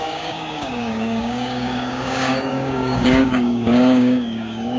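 Off-road 4x4 SUV engine running hard at high revs on a dirt course, its pitch dipping about a second in and then holding steady, with a couple of louder bursts near the middle.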